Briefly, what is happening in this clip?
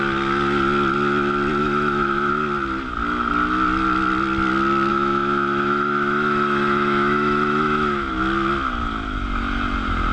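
Yamaha YZ450F dirt bike's four-stroke single-cylinder engine, heard from the handlebars.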